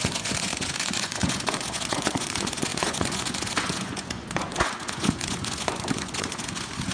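Ground fireworks going off on the street: a dense, continuous crackle of many small pops, with scattered louder cracks and one sharper bang about five seconds in.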